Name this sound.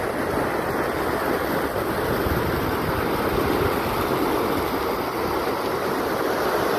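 pouring water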